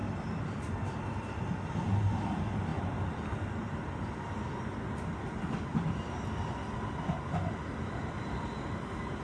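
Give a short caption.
London Underground Jubilee line train (1996 Stock) running on open track, heard from inside the carriage: a steady rumble of wheels on rail.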